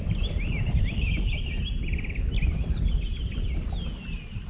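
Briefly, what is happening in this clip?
Birds chirping and singing over a steady low rumble.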